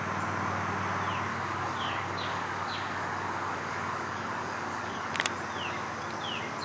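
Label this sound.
cardinal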